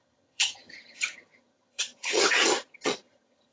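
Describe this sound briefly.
Close-miked mouth sounds of eating juicy watermelon: a string of short, wet bites, slurps and chews.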